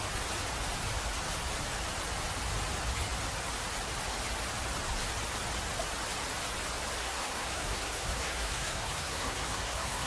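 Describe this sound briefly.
Steady heavy rain, an even hiss of falling water over a deep low rumble.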